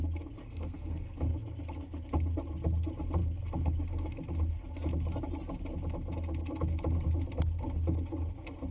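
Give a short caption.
Fishing boat's engine running steadily, a low drone that flutters unevenly.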